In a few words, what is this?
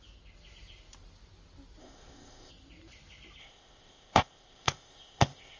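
chopping tool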